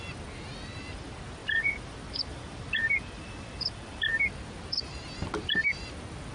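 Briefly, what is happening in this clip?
Great grey shrike singing.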